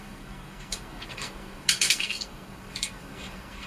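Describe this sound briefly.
Chrome mixer faucet clinking against its brass wall connectors as it is fitted into place by hand: a string of light metallic clicks and clinks.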